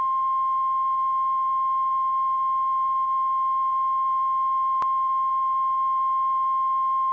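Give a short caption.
Steady, unbroken reference beep tone.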